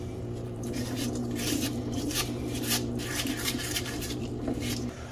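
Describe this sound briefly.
Stiff brush scrubbing small metal power-ratchet parts in a parts-washer tub of sudsy solvent, with quick scratching, clicking and clinking of parts, over the steady hum of the parts washer's pump feeding the brush.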